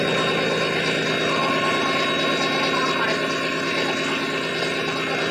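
Mitsubishi S6R2-MPTK six-cylinder turbocharged marine diesel engine running steadily on test after its overhaul, with a steady high-pitched whine over the engine note.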